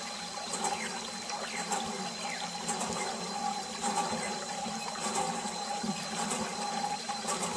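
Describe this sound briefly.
A thin jet of water from a small plastic tube spraying and splashing onto plastic toy vehicles, a steady running and trickling.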